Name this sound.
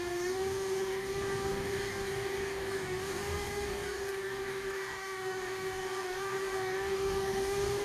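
drone motors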